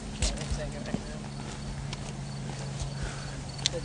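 Outdoor ambience with a steady low hum, scattered sharp clicks and knocks at irregular spacing, and faint voices in the background.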